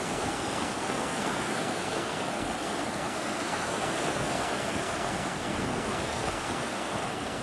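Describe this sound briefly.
Small Sea of Azov waves breaking and washing up a shell-and-pebble beach.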